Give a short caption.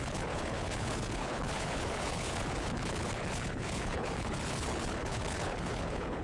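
Loud wind buffeting on a moving action camera's microphone while cycling, a dense, steady rushing noise broken by a few brief dips.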